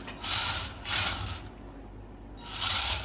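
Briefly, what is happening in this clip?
Small electric drive motor and gearbox of a scale-model RC tractor buzzing in a series of short bursts as it is driven in short runs.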